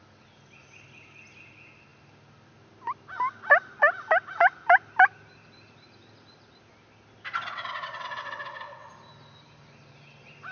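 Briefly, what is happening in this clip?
Wild turkey calls: a loud run of about eight sharp yelps.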